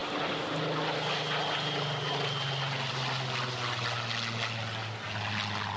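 Supermarine Spitfire's Rolls-Royce piston engine running loud and steady as the fighter flies past, its pitch sliding slowly down as it goes by.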